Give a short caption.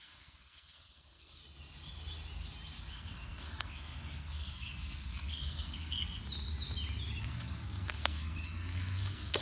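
Outdoor ambience of small birds chirping and singing.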